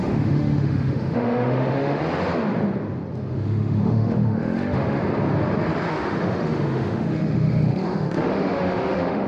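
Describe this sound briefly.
Dirt bike engines revving hard and backing off as the bikes race through a corner of a dirt track.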